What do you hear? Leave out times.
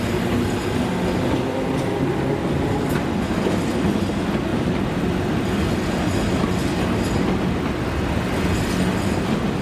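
London Overground Class 317 electric multiple unit pulling away from a platform over a steady low hum.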